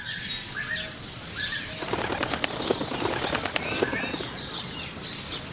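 Birds chirping in short calls, with a flock's wings flapping in two quick flurries, about two and three seconds in.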